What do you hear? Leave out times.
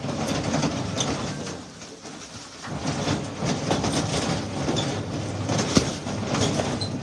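Indistinct chatter of many overlapping voices in a crowded shop.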